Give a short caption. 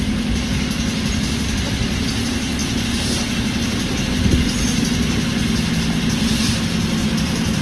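Steady low mechanical rumble with a low hum.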